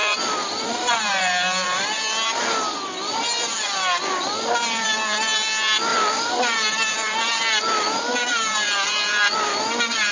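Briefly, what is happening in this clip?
Maktec electric hand planer running while planing a wide wooden board.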